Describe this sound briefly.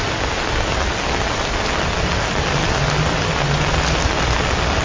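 Steady rain falling on pavement and surfaces, a dense even hiss of drops.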